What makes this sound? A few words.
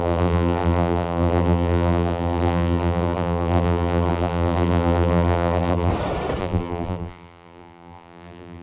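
passenger train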